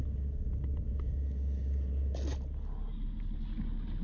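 Heavy low wind rumble buffeting the microphone, with a brief splash about halfway through as a released largemouth bass goes back into the water.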